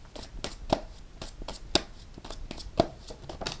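Tarot deck being shuffled by hand: a quick, even run of crisp card snaps, about four to five a second.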